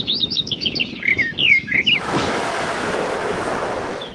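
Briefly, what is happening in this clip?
Small birds chirping and twittering in quick, repeated calls.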